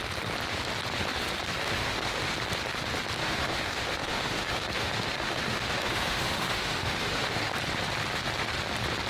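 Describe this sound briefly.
Steady rain falling, with many individual drops ticking against a continuous hiss.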